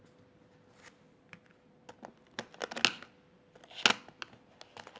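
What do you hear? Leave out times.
Plastic crayon scratching faintly on drawing paper.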